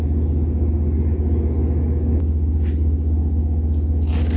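Steady low background hum and rumble, with a brief soft hiss about four seconds in.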